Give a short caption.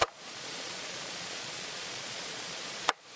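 A large knife chopping through whole fish onto a wooden cutting board.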